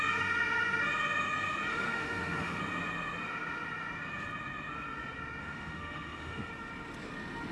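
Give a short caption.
German two-tone emergency sirens (Martinshorn) alternating between a high and a low note, several at once and out of step. An ambulance's siren fades after passing.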